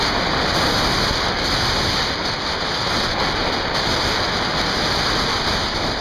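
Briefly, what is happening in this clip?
Steady, loud rushing noise of a zipline descent: wind buffeting the camera microphone as the rider glides along the steel cable, blended with the trolley running on the wire.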